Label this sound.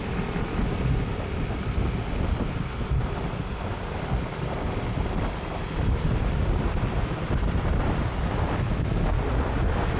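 wind noise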